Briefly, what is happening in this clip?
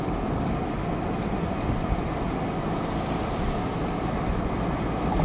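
Steady road and tyre noise with engine hum, heard inside the cabin of a moving car.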